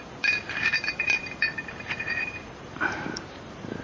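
Steel masonry drill bits clinking against each other and the concrete floor as they are handled and laid out: a few light metallic clinks, each with a short ring, in the first couple of seconds.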